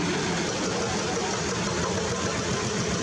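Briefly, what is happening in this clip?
Diesel engine of a Mitsubishi Fuso dump truck running steadily as the truck drives slowly over rough dirt.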